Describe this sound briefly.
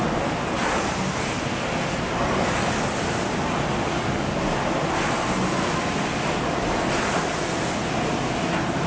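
Bottle shrink-sleeve labeling line with its hot-air heat-shrink tunnel running: a steady machine hiss and hum.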